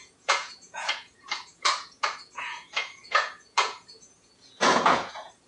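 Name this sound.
spoon and pot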